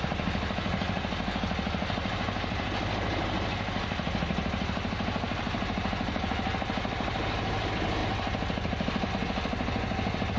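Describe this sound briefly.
Engine of a small wooden boat running steadily under way, loud and constant with a fast, even pulsing beat.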